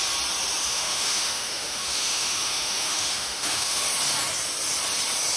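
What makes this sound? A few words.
spray bottle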